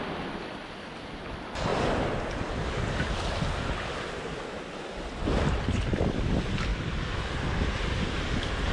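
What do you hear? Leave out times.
Small surf breaking and washing on a sandy beach, with wind buffeting the microphone.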